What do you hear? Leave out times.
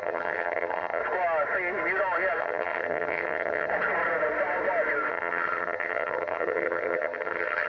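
Another station's voice received over a President HR2510 radio and heard through its speaker, thin and garbled so that no words can be made out.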